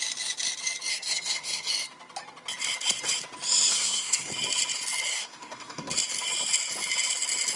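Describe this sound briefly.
Rapid scraping and rasping strokes on wood, like hand filing or sanding, kept up with a few short pauses.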